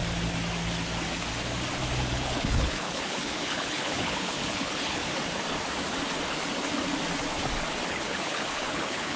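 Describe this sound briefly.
Small creek splashing down a series of little cascades over mossy rocks.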